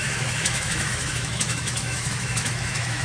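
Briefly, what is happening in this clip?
N-scale model trains running on the layout: a steady whir of the locomotive motors and wheels on the track, with a low hum.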